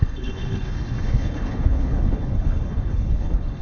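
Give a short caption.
Street traffic with vehicle horns giving about five short toots.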